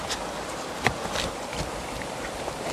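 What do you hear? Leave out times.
Steady rush of a whitewater river, with a few light clicks and rustles as aluminium coaming rods are worked into the sleeve around a packraft's cockpit rim.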